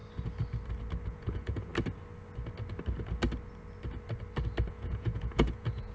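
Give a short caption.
Typing on a computer keyboard: irregular key clicks, a few strokes louder than the rest, over a faint steady hum.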